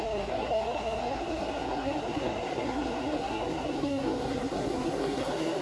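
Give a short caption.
Keikyu N1000 series metro train departing.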